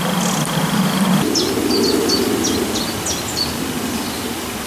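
A small songbird singing a rapid series of short, high chirps, beginning about one and a half seconds in, over steady outdoor background noise.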